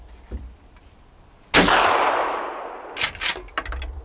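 A single gunshot about two seconds in, its loud report fading out over about a second. A few short clicks and knocks follow near the end.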